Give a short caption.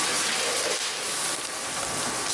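Ohlson vertical form-fill-seal bagging machine running over a steady low hum.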